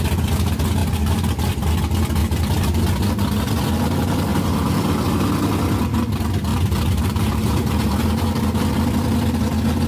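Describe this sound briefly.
1969 Chevelle's engine running steadily and loudly with an even firing pulse.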